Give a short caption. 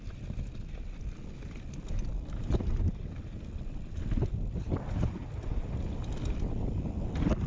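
Wind rushing over the mountain bike's onboard camera microphone as the bike descends, with tyres rolling over gravel and dirt. Frequent short knocks and rattles come from the bike hitting bumps.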